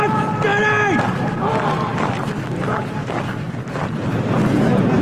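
Two loud, drawn-out shouted military commands from a man's voice, each held on one pitch and then falling away. They are followed by the general noise of an outdoor crowd.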